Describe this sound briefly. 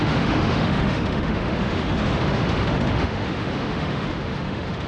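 Heavy wind rumble on the microphone of a motorboat underway.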